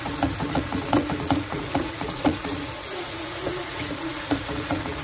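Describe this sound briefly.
Chopped tomatoes and green peppers sizzling in a nonstick frying pan while a plastic spoon mashes and stirs them, with frequent small taps and scrapes of the spoon against the pan.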